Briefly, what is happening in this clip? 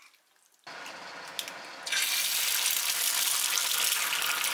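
Eggs frying in oil in a small square pan on a gas burner, sizzling and crackling.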